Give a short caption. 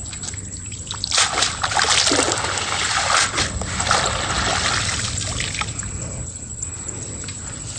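A cast net being hauled up out of a muddy canal.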